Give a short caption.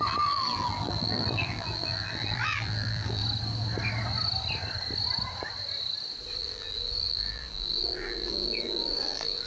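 Insects trilling steadily at one high pitch, with scattered short bird chirps over it.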